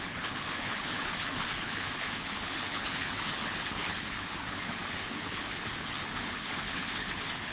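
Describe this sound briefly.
Heavy rain pouring onto flooded pavement, a steady hiss.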